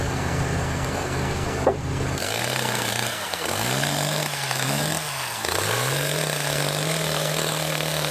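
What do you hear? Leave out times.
An engine idling steadily.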